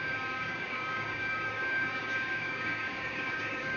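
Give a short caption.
CNC lathe spindle running while a turret tool turns an extruded metal rod blank for a car AC fitting. It is a steady machine whine with several high tones over a rushing hiss, held evenly through the cut, which is the finishing cut.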